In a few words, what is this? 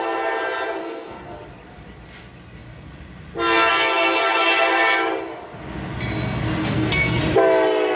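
freight train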